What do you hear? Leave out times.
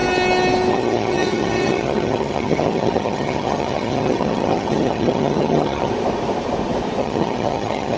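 Running noise of a moving train heard from a passenger coach: a steady rumble of wheels on rail with a few sharp clicks.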